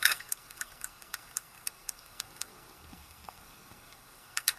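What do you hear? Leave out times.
Irregular small metallic clicks and taps from the exposed gear movement of a 1960s Creative Playthings wind-up alarm clock as it is handled, coming in uneven clusters rather than a steady tick.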